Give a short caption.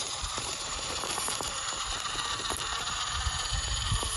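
Axial SCX24 1/24-scale RC crawler's small electric motor and gears whining faintly, rising and falling with the throttle as it climbs, with scattered clicks of its tyres and chassis on loose rock under a low rumble.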